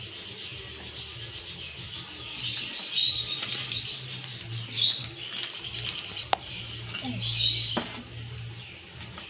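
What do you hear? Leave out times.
Mustard and cumin seeds sizzling in hot oil in a nonstick pan.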